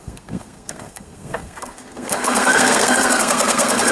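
Electric home sewing machine, with thick elastic thread wound in its bobbin, starts stitching a little past halfway. It makes a rapid even needle rhythm, and its motor whine rises and eases off. Before that there are about two seconds of faint fabric handling.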